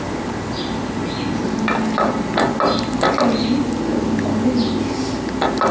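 A metal fork clinking against a ceramic plate as it cuts through a piece of lasagna: a quick run of sharp clinks about one and a half seconds in, then two more near the end.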